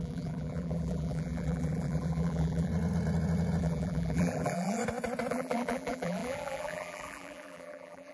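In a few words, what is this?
car engine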